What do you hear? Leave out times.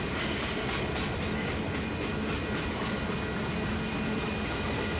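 Union Pacific manifest freight train's cars rolling past close by: a steady rumble of steel wheels on rail, with high-pitched wheel squeal through much of it.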